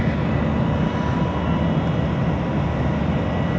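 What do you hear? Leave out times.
Steady low engine drone from a Great Lakes bulk freighter manoeuvring astern, with a faint steady high whine above it; the drone eases slowly.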